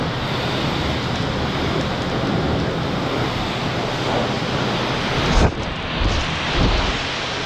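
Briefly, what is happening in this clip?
High-pressure spray from a self-serve car wash wand hitting a car's bodywork.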